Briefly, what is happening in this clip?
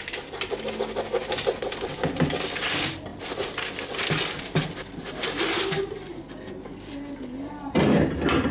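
Scraping and rubbing with irregular knocks and clinks from hand work on a kitchen wood stove that is being refitted with new fire clay and iron parts.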